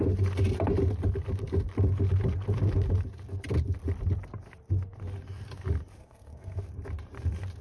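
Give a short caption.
Clear plastic bag crinkling and rustling as oxalic acid powder is poured and shaken out of it into plastic jars, with handling knocks over a low rumble.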